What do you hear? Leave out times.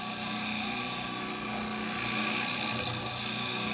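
Wood lathe spinning a wet-wood blank at about 1800 RPM while a 12 mm square carbide cutter scrapes into its face in rough turning. A steady motor hum sits under a rasping cutting noise that swells and eases as the tool is pushed in and drawn back.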